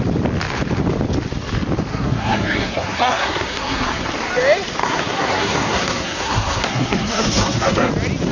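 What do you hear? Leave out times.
Wind buffeting the microphone in a steady low rumble.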